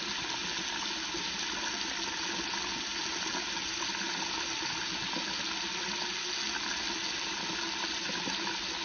Made this with my bathroom water faucet.
drip, bath, bathroom, water, faucet, drain, sink